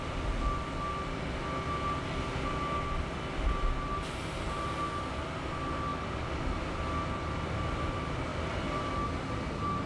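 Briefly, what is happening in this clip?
Airbus A300 freighter's twin jet engines at takeoff power through the takeoff roll and lift-off.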